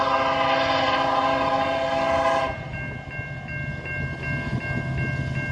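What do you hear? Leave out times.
CN SD70M-2 locomotive's out-of-tune Nathan K5LLA air horn.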